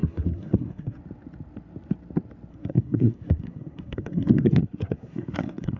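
Footsteps walking across a floor, a series of irregular low thuds and clicks, mixed with the rubbing and knocking of a handheld phone.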